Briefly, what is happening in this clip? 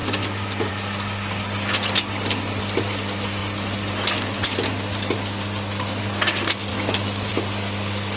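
Vial filling, stoppering and sealing machine running: a steady motor hum with frequent sharp clicks and clatter from the mechanism and glass vials.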